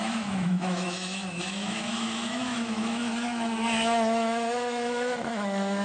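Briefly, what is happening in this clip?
Rally car engines at full throttle.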